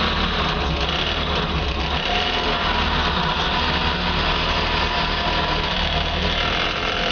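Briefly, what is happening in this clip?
Bench pillar drill running steadily with a constant motor hum while its 4 mm bit drills rivet holes through a catapult handle's scales.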